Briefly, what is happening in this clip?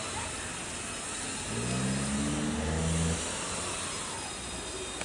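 Street traffic.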